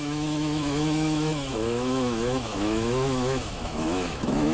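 Dirt bike engine running close by: a steady idle for the first second or so, then the pitch wavers up and down with the throttle, with a few quick revs near the end.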